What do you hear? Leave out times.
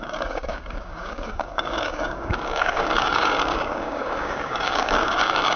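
Skateboard wheels rolling over street asphalt.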